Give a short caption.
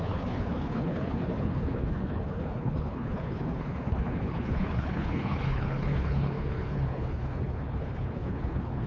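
City street traffic on a cobbled street with tram tracks: a heavy, steady low rumble of traffic.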